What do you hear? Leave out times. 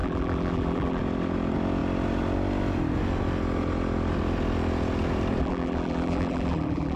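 Honda CRF450RL's single-cylinder four-stroke engine running under way on the move.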